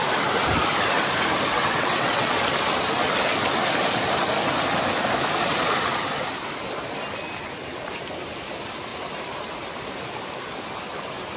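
Steady rush of flowing water, loud at first and dropping noticeably about six seconds in, then continuing at a lower level.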